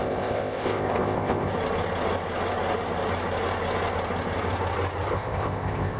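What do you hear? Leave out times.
A Ford six-cylinder 105 hp marine diesel engine starts after its glow-plug preheat and catches at once.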